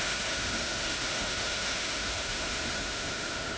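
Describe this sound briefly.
Ground coffee pouring out of a zip-top plastic bag into a stainless steel pot: a steady hissing rustle.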